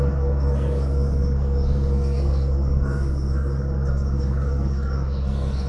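Outdoor ambience: a steady low rumble, with a bird giving a quick run of short notes in the middle.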